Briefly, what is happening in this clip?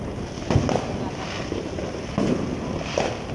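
Fireworks going off in the distance.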